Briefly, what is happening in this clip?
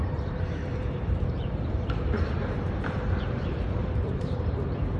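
Outdoor street-side park ambience: a steady low rumble with a faint steady hum and a few faint high chirps.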